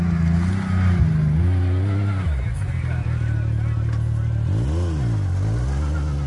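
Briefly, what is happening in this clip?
Turbocharged Yamaha YXZ1000R side-by-side's three-cylinder engine running.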